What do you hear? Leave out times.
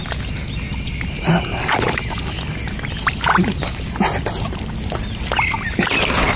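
A hand splashing and sloshing in shallow muddy rice-paddy water, with scattered splashes and knocks.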